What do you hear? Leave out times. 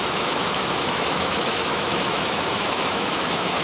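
Steady rain, an even hiss of many falling drops, used as relaxing background ambience.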